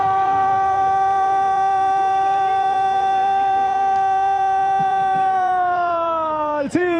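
A football commentator's long goal call: one shouted "gol" held on a steady high pitch for about seven seconds, sagging and breaking off near the end, followed by quick shouts of "sí, sí".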